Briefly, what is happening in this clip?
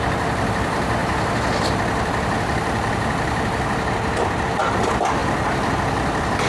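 Boom truck's diesel engine running steadily to power the lorry-mounted crane, with a steady whine over the drone.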